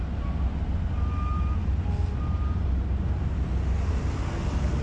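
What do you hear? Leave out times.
Buses and trucks stopped in a traffic jam, their engines running with a loud, steady low rumble.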